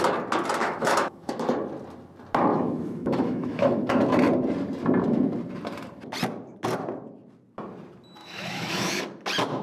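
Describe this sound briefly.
Carpentry work fastening wood nailers to a barn girt.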